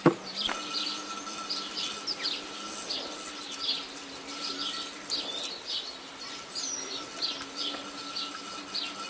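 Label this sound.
bird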